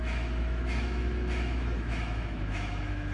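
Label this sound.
engine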